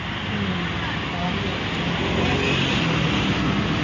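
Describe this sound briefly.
Steady rumble of road traffic.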